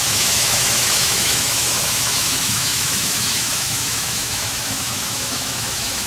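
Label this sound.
stream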